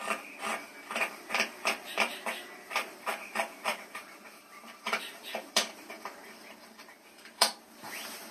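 Denim fabric being handled and slid across a sewing-machine table, with irregular rustles and light taps. A single sharp scissors snip comes about seven seconds in.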